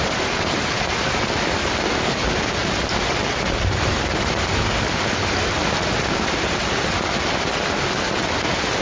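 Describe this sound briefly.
Heavy rain falling steadily, a dense even patter of drops on surfaces.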